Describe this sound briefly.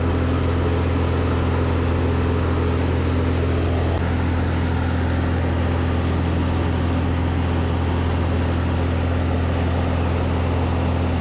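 Single-engine light aircraft's engine and propeller droning steadily, heard from inside the cabin during the climb to jump altitude.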